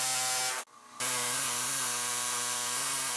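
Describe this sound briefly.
Pneumatic air chisel hammering through a rusty sheet-steel car floor pan. It makes a steady buzzing rattle, broken by a few short pauses.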